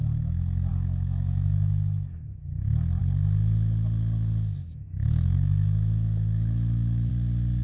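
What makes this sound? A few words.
car engine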